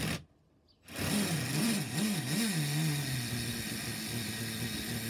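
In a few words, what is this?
nitro engine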